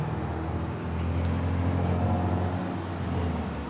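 A motor vehicle's engine running close by: a low, steady hum that shifts pitch about a second in and fades toward the end.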